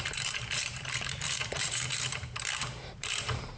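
Socket ratchet clicking in repeated strokes as a bolt on a three-phase induction motor's casing is tightened; the clicking stops about three seconds in.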